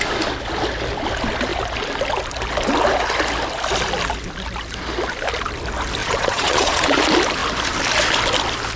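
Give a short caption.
Sea water lapping and sloshing in a steady wash.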